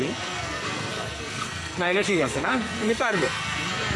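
A man's voice calling out, briefly at the start and again about two seconds in, over the low steady running of a small motorcycle engine.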